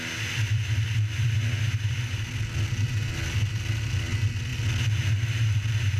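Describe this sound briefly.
Kawasaki KX250F dirt bike's single-cylinder four-stroke engine running hard at a steady throttle through a long wheelie.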